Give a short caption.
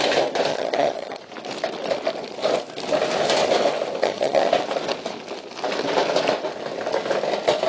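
Charcoal briquettes being poured out of a paper bag and clattering onto a pile.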